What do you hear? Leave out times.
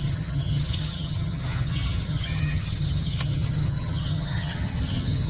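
Steady, high-pitched drone of insects, with a low rumble beneath it and a few faint chirps.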